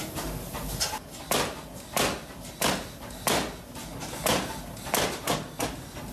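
Large antique hit-and-miss stationary engine with heavy twin flywheels, firing in sharp exhaust bangs that begin about a second in. The bangs come at uneven gaps as the engine fires on some strokes and coasts through others.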